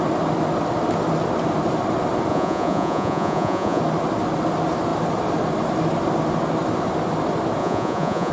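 EF81 electric locomotive running with a steady hum, several held tones over an even mechanical noise, with no wheel clatter or other breaks.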